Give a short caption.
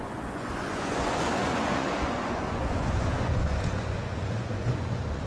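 Street traffic: a motor vehicle passes.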